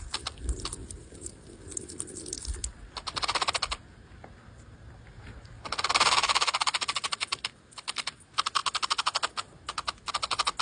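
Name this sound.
clicking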